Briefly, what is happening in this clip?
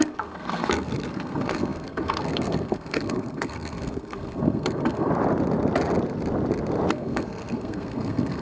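A bicycle rolling over a dirt and gravel road: tyres crunching and the bike rattling, with sharp knocks as it jolts over bumps.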